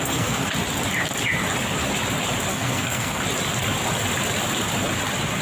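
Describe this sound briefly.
Steady rain falling on a concrete drainage channel and the water in it, an even hiss throughout.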